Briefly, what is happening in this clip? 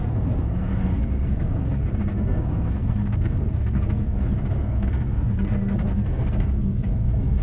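Subaru Impreza N11 rally car's turbocharged flat-four engine heard from inside the cabin, driven hard on snow, over a heavy rumble of drivetrain and tyres.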